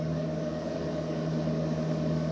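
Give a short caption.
Redbird FMX full-motion flight simulator running, its sound system playing a steady simulated single-engine piston aircraft drone in cruise.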